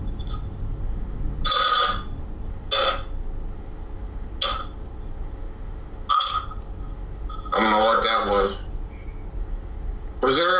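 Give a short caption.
Ghost box (spirit box) sweeping through radio stations.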